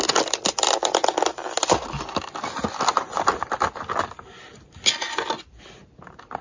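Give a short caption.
A plastic blister pack being torn open from its cardboard backing card.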